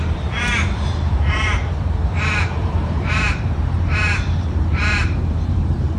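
A crow cawing: a steady series of seven short calls, a little under one a second, over a low steady background hum.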